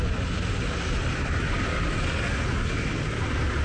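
Busy street ambience: steady road traffic noise from passing vehicles, with a continuous low rumble and no single event standing out.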